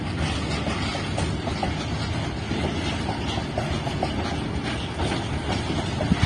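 Freight train of open-top steel wagons rolling past: a steady rumble with wheels clicking over the rail joints, and one louder knock near the end.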